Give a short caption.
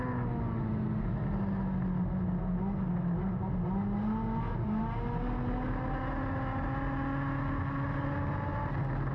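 Dirt-track race car's engine at racing speed, heard from inside the cockpit.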